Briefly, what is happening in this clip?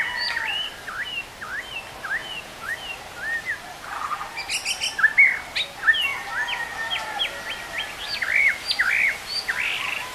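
Small birds chirping.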